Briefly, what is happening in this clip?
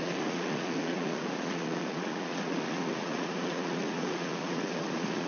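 Fast river water rushing steadily over shallow riffles and rapids, heard close to the surface.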